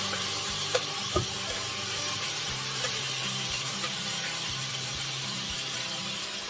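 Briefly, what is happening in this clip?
Marinated beef chunks sizzling in a hot frying pan, the hiss starting suddenly as the meat is tipped in from a glass bowl. A few sharp clicks of the bowl and meat against the pan.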